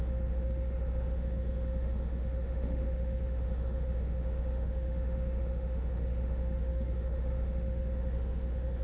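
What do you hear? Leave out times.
Twin inboard engines of a motor trawler running steadily underway.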